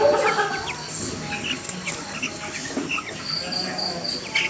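Background animal calls: a pitched call near the start, then scattered short high chirps, with a quick run of high pips about three and a half seconds in.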